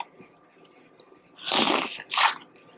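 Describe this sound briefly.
Close-up eating sounds of a person working through boiled crawfish: five short, noisy bursts of mouth noise.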